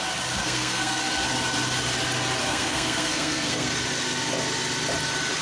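iRobot Roomba S9 robot vacuum running on a hardwood floor: a steady hum from its suction motor and brushes as it drives along.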